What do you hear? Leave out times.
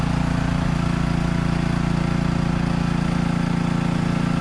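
Small engine of a drum-mounted sealcoat sprayer running steadily at constant speed, driving the pump while asphalt sealer is sprayed.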